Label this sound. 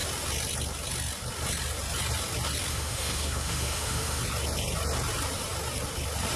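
servo motor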